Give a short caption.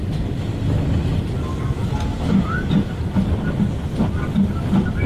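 Steam-worked goods train on the move, with the banking engine, the GWR prairie tank 5521 running as L.150, pushing close behind: a steady hiss and rumble.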